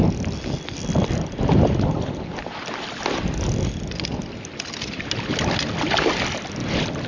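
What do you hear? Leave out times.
Wind buffeting the microphone in gusts, a loud uneven rumble that swells and fades, with a few short clicks and rustles of handling.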